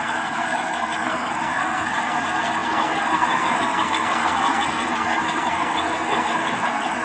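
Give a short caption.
Rice combine harvester running steadily as it cuts and threshes standing rice: a continuous engine and machinery noise.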